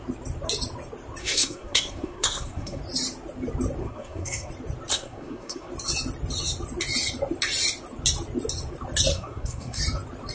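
A metal fork clicking and scraping against a ceramic plate as noodles are picked up and eaten, in irregular sharp ticks.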